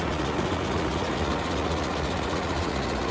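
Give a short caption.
Caterpillar C15 inline-six diesel in a 2005 Peterbilt 379 idling steadily, warm but not yet at full operating temperature.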